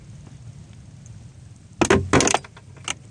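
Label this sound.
knock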